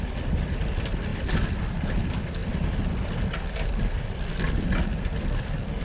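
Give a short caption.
A bicycle rolling over brick paving, heard from a camera mounted on its handlebars: a steady low rumble of wind and tyres, with many small rattling clicks from the bike and its mount.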